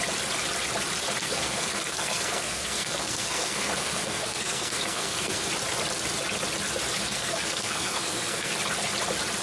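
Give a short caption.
Fountain water splashing steadily into its basin.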